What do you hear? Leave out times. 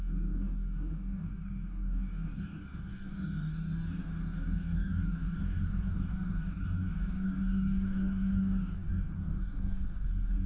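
Ford F-350 pickup driving, heard from inside the cab: a steady low engine and road rumble.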